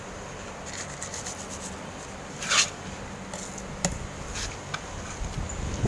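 Dry cat kibble tipped and shaken out of a clear plastic tub onto concrete: a few short rattles and scrapes of pellets and plastic, the loudest about three seconds in. A low rumble builds near the end.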